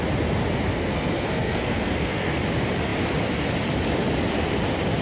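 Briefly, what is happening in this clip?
Ocean surf on a beach.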